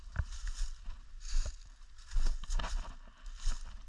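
Footsteps crunching through dry fallen leaves at a brisk walk, one or two crunches a second, over a low rumble.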